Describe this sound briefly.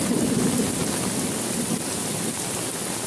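Steady rain with thunder.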